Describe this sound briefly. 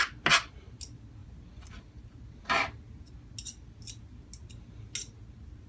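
Metal fork tines scraping and clicking on a plastic cutting board while shredding smoked chuck roast, in irregular short strokes.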